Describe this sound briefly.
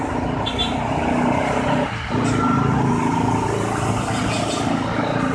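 Busy road traffic: a large coach bus passing close by with its engine running, amid a steady stream of motorcycles and cars.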